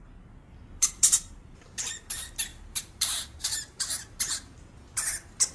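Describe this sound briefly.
Hamster squeaking: a series of short, high-pitched squeaks in irregular clusters.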